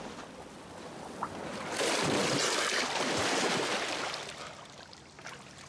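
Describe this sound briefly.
Water splashing as someone moves through shallow sea water.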